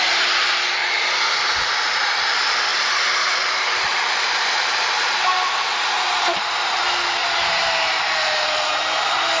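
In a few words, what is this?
router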